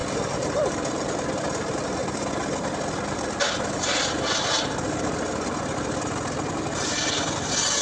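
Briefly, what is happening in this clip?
Homemade engine-driven circular sawmill blade ripping lengthwise through a log.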